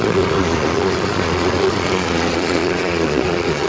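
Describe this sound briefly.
Logan metal lathe by Powermatic running, its motor and spindle giving a steady hum as the chuck turns.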